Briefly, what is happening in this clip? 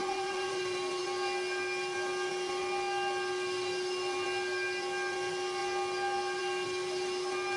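CNC router spindle running at a steady high-pitched whine while its bit mills a round recess into a wooden cutting board, with a hiss of cutting over the top.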